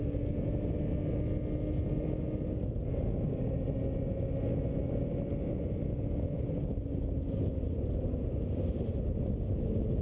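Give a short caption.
Wind rushing over the camera microphone of a moving Suzuki Bandit motorcycle, with the hum of its inline-four engine underneath as a steady tone.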